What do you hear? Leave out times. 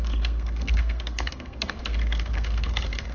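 Continuous typing on a Ducky One 2 Mini 60% keyboard with Cherry MX Silent Red linear switches: a dense, irregular run of keystrokes heard mostly as dull low thuds, with light clatter on top.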